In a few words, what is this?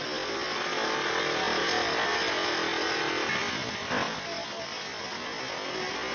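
background noise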